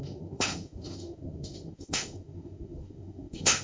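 Small spinning reel being worked by hand, giving three sharp clicks about a second and a half apart with fainter ticks between.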